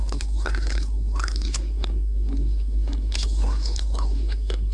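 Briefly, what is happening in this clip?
Close-miked biting and chewing of a hard, chalky white chunk: irregular sharp crunches scattered through, over a steady low hum.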